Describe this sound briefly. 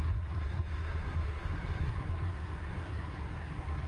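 Quad ATV engine running steadily while riding along a gravel road, under a loud, uneven low rumble of wind on the microphone.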